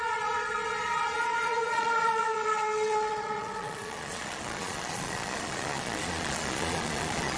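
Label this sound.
freight train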